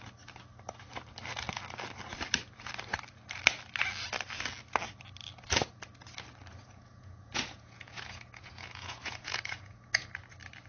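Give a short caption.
Paper and cardboard handling noise: a paper instruction leaflet crinkles and rustles as it is unfolded and handled, with irregular clicks and taps from the small cardboard box and card being moved about.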